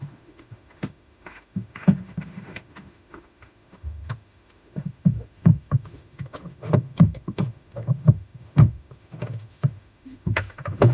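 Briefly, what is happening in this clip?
Handling noise as the amplifier panel of an Anchor Liberty PA speaker is fitted back into its plastic cabinet: a run of knocks, clicks and scrapes.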